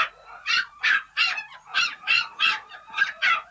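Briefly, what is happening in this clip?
Several puppies yipping, whining and barking without a break, their high calls overlapping.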